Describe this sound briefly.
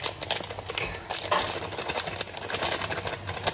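A spoon clinking and scraping against a bowl while a plastic bag crinkles, as cornflour is spooned into mashed potato. The clicks and scrapes come at an irregular pace, over a steady low hum.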